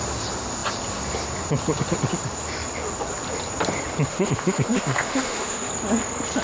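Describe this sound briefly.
Steady high-pitched drone of crickets or similar insects.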